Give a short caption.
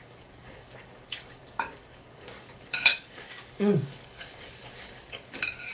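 Close-up eating of crispy fried chicken wings: scattered crunches and mouth sounds.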